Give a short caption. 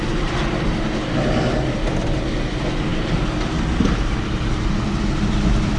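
John Deere tractor running and driving over cobblestones, heard from inside the cab: a steady engine drone with a rattling, clattering noise over it. A strange ringing that the driver suspects comes from the exhaust silencer.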